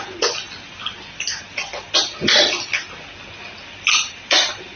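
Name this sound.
food squelching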